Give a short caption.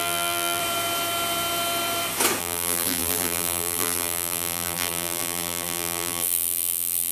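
A double-deck RER electric train standing at the platform.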